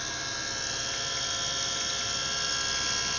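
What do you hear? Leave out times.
Small circulation pump running steadily, pushing water and air bubbles through a tank: a steady whine of many tones.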